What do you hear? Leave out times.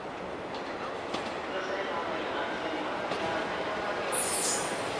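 A 581/583-series sleeper electric train pulling slowly into a station platform. It grows steadily louder.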